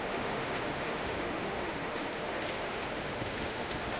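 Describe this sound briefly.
Storm rain falling in a steady rush.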